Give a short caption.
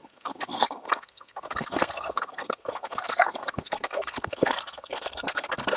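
Cotton rag rubbing and scrubbing over a freshly stained oak shelf, wiping off the excess stain in quick strokes, with light knocks of the wood being handled on the bench.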